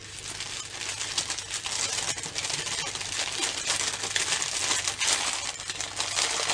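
Small plastic bags of diamond-painting drills crinkling and rustling as they are handled and sorted, a continuous run of light crackles.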